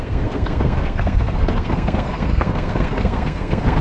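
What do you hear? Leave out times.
Wind buffeting the microphone of a camera on a moving mountain bike, over the steady rumble and rattle of knobbly tyres rolling on a dirt trail. The noise swells and eases with the riding speed.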